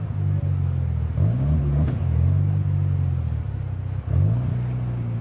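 Off-road 4x4 engine under heavy load, revving up sharply twice and holding high revs as the vehicle tries to climb a steep bank out of a river.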